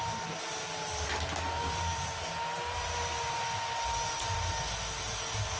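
A steady hiss with a faint, slightly wavering whine from some background machine. Light clicks of hand tools and metal parts come from work on a small water pump engine, two about a second in and one more a few seconds later.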